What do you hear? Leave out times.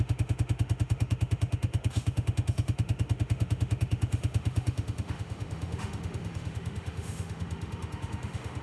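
Honda CG125's air-cooled single-cylinder four-stroke engine running in neutral, heard through its stock exhaust as a steady train of firing pulses.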